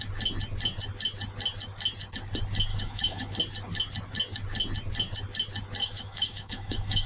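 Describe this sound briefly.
Ticking-clock sound of a countdown timer.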